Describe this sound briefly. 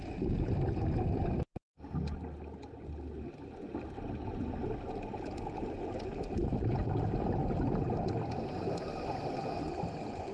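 Scuba diver's regulator breathing underwater, muffled through the GoPro housing.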